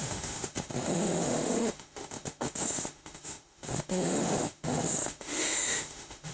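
Slow, noisy breaths close to the microphone, three of them a few seconds apart.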